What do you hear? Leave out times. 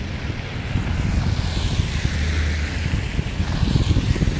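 A car passing close by on a slushy, snow-covered road.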